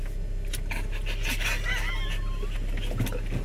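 Steady low drone inside the cabin of a Ford Focus RS, from its turbocharged five-cylinder engine. A faint voice comes in briefly about one and a half seconds in.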